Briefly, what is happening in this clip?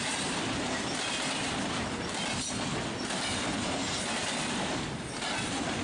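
Double-stack container train of well cars rolling past at speed: a loud, steady rumble of wheels on rail, broken by repeated clacks as the wheels cross rail joints.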